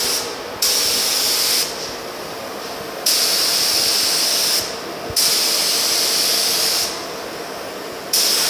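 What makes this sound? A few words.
spray gun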